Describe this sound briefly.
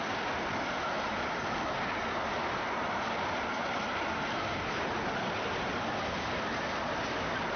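SBB Cargo Re 474 electric locomotive sounding its horn as it approaches.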